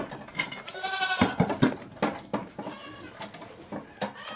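A goat bleating: one wavering bleat about a second in, and a second one starting near the end. In between come scattered sharp knocks and clatter.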